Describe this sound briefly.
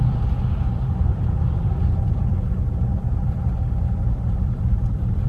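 Car engine idling, heard from inside the cabin while the car is stopped: a steady low rumble.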